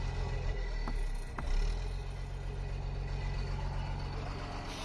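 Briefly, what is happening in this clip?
Heavy truck's diesel engine running, its speed shifting up and down several times.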